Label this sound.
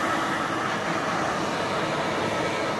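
hair dryer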